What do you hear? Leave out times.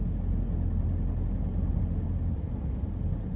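Steady low rumble of a car driving, heard from inside the car.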